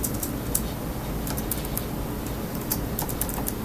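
Typing on a computer keyboard: light keystroke clicks at an uneven pace, a few near the start and a quicker cluster in the second half.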